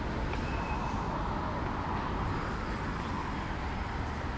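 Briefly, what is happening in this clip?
Street traffic noise: a steady wash of passing road vehicles at a city crossing.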